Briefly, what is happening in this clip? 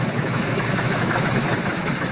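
C-47's Pratt & Whitney R-1830 Twin Wasp radial engine being started.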